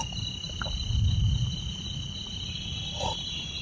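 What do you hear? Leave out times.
Night insects keeping up a steady high-pitched trilling that changes pitch slightly a few times, over a low rumble, with a few faint soft knocks and rustles.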